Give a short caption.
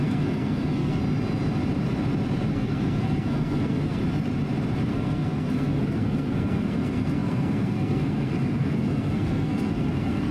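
Steady cabin noise inside a Boeing 767-300 airliner on final approach: a low, even rumble of airflow and jet engines, with faint high whining engine tones that drift slightly in pitch.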